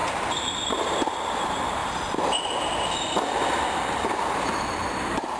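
Tennis shoes squeaking on the indoor court surface during a rally: several high-pitched squeals, each about half a second long, with a few faint ball strikes, over a steady background hum.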